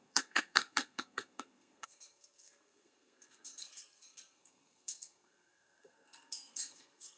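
African grey parrot's beak and claws on its metal wire cage as it grips and climbs the bars. It starts with a quick run of about seven sharp clicks, then gives sparser, fainter clicks and taps.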